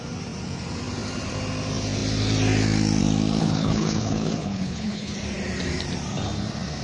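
Road traffic beside the site: a motor vehicle's engine passes close by, growing louder about two seconds in and fading by about five seconds. Fainter motorcycle engines follow on the road.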